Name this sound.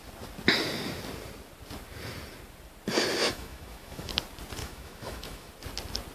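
breathing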